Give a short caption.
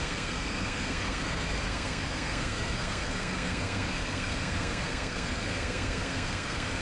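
Roller die (micro rolling cassette) wire drawing machine running steadily: a constant loud machine noise with a strong hiss, without pauses or changes.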